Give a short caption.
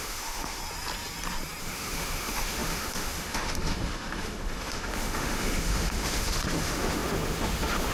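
Mountain bike riding down a dirt singletrack: a steady rumble of tyres on dirt and wind on the microphone, with a few sharp clicks and rattles from the bike over bumps.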